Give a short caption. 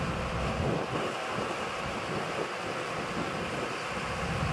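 Diesel engine of a Mercedes-Benz overhead-line works truck running at low speed as the truck creeps forward, with street noise.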